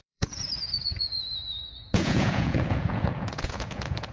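A Whistling Buster mortar shell fires from its launch tube with a sharp crack, then whistles in flight for under two seconds with a slowly falling pitch. It bursts with a loud bang, followed by crackling and a quick run of sharp pops.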